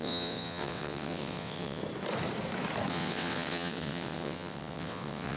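Basketball game on a hardwood gym floor: a ball bouncing and sneakers squeaking in short high chirps, over a steady hubbub in the hall.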